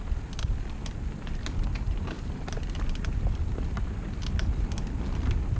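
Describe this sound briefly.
Mountain bike being ridden along a trail: a steady low rumble of wind buffeting the microphone and tyre noise, with scattered clicks and rattles from the bike and the trail surface.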